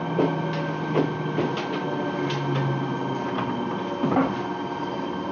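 Inside a Fukuoka City Subway 1000N series car: a steady hum from the car's equipment with scattered light clicks and knocks, the loudest a sharp knock about four seconds in.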